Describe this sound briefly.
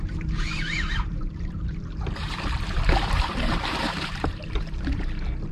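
Steady low hum of a boat's motor under water lapping and trickling against the hull.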